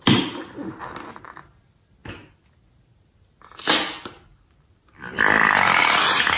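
Slime squeezed out of a balloon into a bowl of foamy slime: about a second and a half of wet, spluttering squelching near the end. It follows two sharp clicks, one just after the start and one about three and a half seconds in.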